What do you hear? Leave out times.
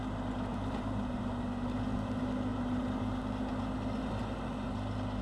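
Massey Ferguson 8480 tractor's diesel engine running steadily under load as it pulls a Dowdeswell plough through the ground.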